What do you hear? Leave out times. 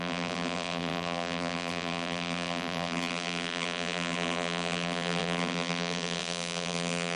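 A crowd of off-road dirt-bike engines running together on a start line, with throttles blipped and overlapping.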